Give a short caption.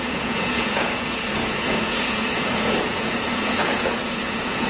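Abrasive belt grinder running steadily while small metal door-stopper parts are held against the belt and ground. It gives a constant hum and whine, with faint clicks of the parts now and then.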